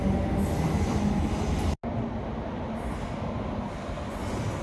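ScotRail electric multiple unit running past on the underground platform: a steady rumble of wheels with a motor whine. After a momentary break, a quieter rumble of the next train approaching through the tunnel, with a high hiss near the end.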